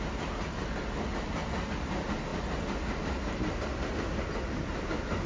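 Inside a moving New York City Subway 6 train car: the steady low rumble and rattle of the car running along the rails.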